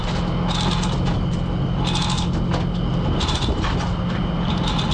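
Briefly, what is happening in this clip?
A heavy diesel engine idles steadily while a steel chain and shackle clink and rattle as they are hooked onto a lifting eye.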